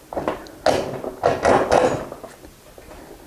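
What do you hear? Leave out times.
Intermittent clicks, clinks and scrapes of metal parts being handled as an electric unicycle's pedal bracket is worked back over the hub motor axle and its shims.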